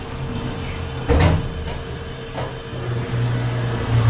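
Otis Gen2 elevator's single-slide car door closing, shutting with a thud about one and a half seconds in, followed by a couple of light clicks. A steady low hum then grows near the end as the traction elevator gets under way.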